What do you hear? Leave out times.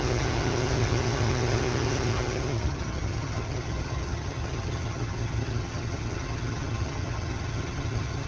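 Motor vehicle engine running with a steady low hum that shifts pitch a few times.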